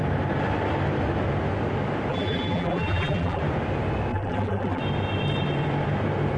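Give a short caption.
Steady background noise with a low hum.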